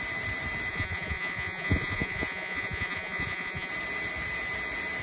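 Steady electrical whine and fan hiss from a Bell 429 cockpit's avionics and cooling fans on battery power, engines not yet running. A few soft taps about one and a half seconds in.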